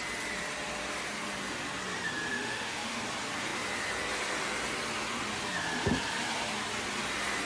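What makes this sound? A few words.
vacuum cleaner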